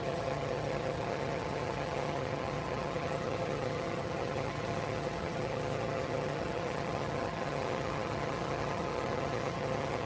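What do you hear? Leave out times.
The tug's EMD 16-567CCL engine, a Roots-blown sixteen-cylinder two-stroke diesel, revs up as the tug gets under way.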